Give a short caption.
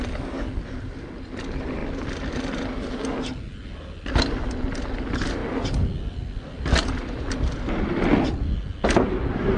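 Mountain bike rolling fast down a dirt bike-park trail: continuous rough tyre and rattling noise, with a few short lulls each broken by a sharp knock.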